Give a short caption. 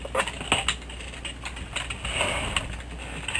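Computer keyboard being typed on: irregular keystroke clicks, with a steady low hum underneath.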